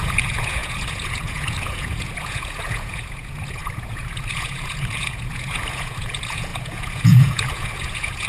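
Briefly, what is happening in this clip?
Choppy seawater lapping and sloshing around a camera at the surface, a steady hiss of small waves and wind.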